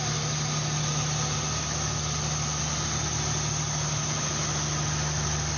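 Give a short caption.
An engine running steadily at constant speed, a low even hum with a thin high whine over it.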